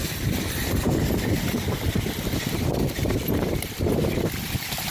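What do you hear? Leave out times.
Wind buffeting the microphone in irregular low rumbling gusts, over a steady hiss.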